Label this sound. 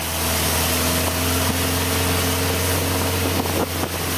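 boat engine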